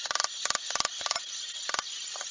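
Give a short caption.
Chasing hammer striking a steel punch into 1.5 mm steel sheet set in chasing pitch.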